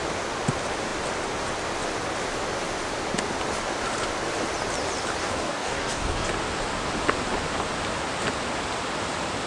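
Wood campfire crackling: a few sharp pops, a second or more apart, over a steady rushing noise.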